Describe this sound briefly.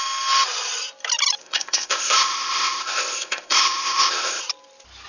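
Bandsaw blade cutting through the wooden fence of a crosscut sled.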